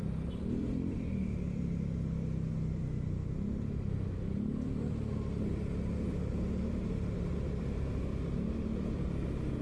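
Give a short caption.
Motorcycle engine running while riding in traffic, its pitch rising and falling with the throttle several times.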